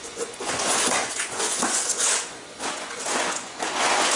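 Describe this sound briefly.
Cardboard shipping box being opened by hand: flaps pulled back and the packing paper inside rustled and crinkled, with scattered clicks and knocks.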